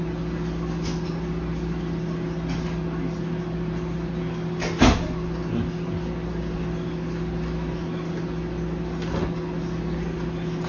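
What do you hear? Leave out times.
A few sharp knocks and clatters of kitchenware.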